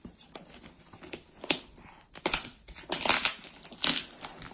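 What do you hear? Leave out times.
Plastic packaging crinkling and crackling as a parcel wrapped in a woven plastic cement sack and tape is handled.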